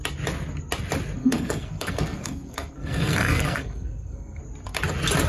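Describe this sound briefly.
A toy RC car's small electric drive motor and plastic gearbox run in short bursts, whirring and rattling with a run of sharp clicks.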